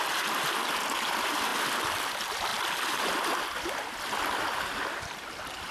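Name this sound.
lake waves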